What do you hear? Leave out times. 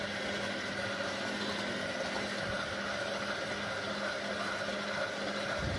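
Handheld immersion (stick) blender running steadily with a constant motor hum as it purées rice porridge in a pan.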